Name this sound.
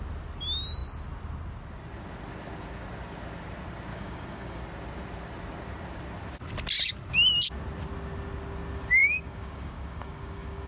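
magpie-robin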